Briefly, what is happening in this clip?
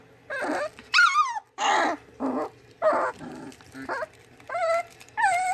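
Young Vizsla puppies whining and yelping: about a dozen short, high calls, many bending up and down in pitch, as the pups wrestle and mouth each other.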